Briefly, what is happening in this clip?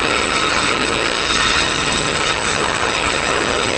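A formation of four Westland Gazelle helicopters flying past.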